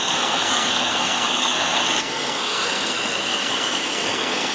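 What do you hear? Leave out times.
A vehicle engine idling steadily under general street noise.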